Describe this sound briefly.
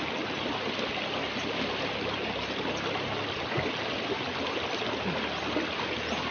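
River water flowing: a steady, unbroken rush of water noise, with an occasional faint knock.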